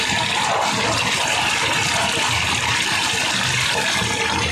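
Thick masala gravy sizzling and bubbling steadily in a wok over a gas flame.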